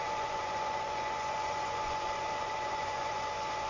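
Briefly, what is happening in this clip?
Belt grinder switched on.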